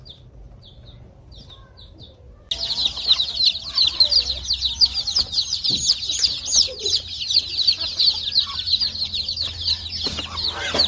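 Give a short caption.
Newly hatched chicks peeping: a few sparse high peeps.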